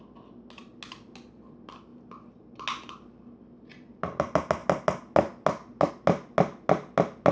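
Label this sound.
spoon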